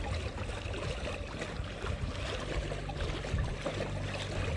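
Water rushing and splashing along the hull of a moving fishing kayak, with a low steady hum underneath.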